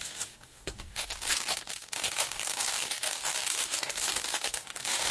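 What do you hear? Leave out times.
Cellophane and paper packaging crinkling and rustling as small craft supplies are handled, in irregular bursts with brief pauses.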